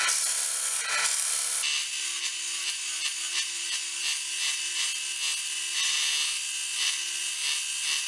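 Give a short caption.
Band saw cutting an epoxy-resin handle block set with dry birch twigs, heard in several edited takes that cut in and out abruptly.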